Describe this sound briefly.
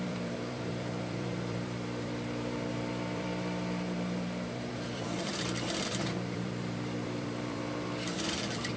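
Industrial sewing machine running: a steady motor hum that swells and eases as it stitches through fabric in short runs.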